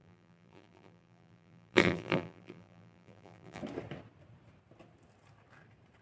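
Metal spoon set down in a stainless steel mixing bowl, two sharp clinks about half a second apart, followed by softer handling noise as a baked batter cup is picked up and pulled open.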